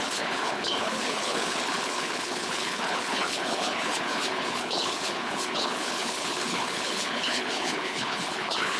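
Gas wok burner running steadily under a wok of stir-frying rice noodles, with sizzling and an occasional scrape and clink of a metal spatula against the wok.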